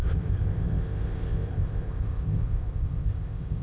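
Steady low rumble of a Nissan sedan's engine and tyres on the road, heard from inside the cabin while driving.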